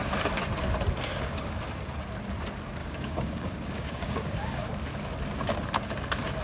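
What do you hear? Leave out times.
Wind buffeting the microphone as a flickering low rumble over a steady outdoor hiss. A few light clicks and knocks are scattered through it.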